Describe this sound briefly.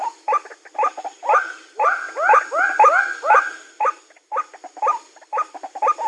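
White-breasted waterhen calling.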